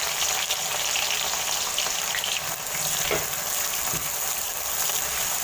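Sliced onions sizzling steadily in hot oil and ghee in a metal pot, with fine crackling as they fry, stirred with a spoon.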